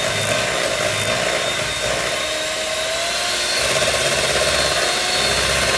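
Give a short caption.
Handheld electric mixer running steadily, its beaters creaming a thick cream cheese, sugar and egg mixture in a metal bowl.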